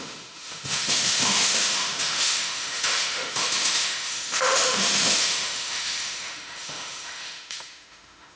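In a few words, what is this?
puppies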